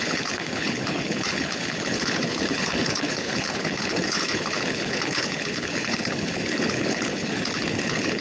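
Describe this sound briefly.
Bicycle tyres rolling over a gravel path: a steady crunching crackle of small stones under the wheels, with fine rattling.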